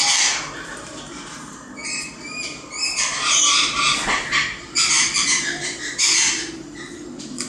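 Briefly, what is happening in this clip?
Small plastic bottle and its plastic cap being gripped and twisted by hand, giving irregular bursts of squeaky plastic scraping, a few of them with short high squeaks.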